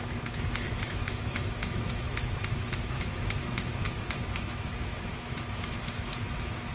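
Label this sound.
crayon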